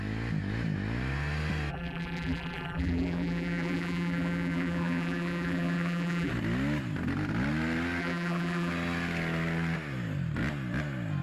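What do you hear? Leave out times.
Dirt bike engine revving hard while the bike is bogged down in deep mud with its rear wheel spinning: quick up-and-down blips of the throttle.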